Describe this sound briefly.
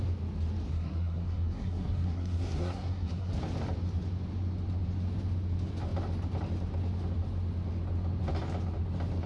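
Ride inside a Scania K250UB city bus with a Caio Millenium body: the diesel engine and drivetrain give a steady low drone under road noise.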